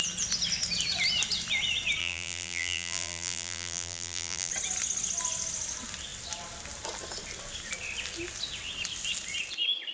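Chopped onions sizzling and crackling in hot oil with mustard seeds and curry leaves in a tiny iron kadai, with birds chirping over it. About nine and a half seconds in, the sizzling cuts off suddenly and only the bird chirps are left.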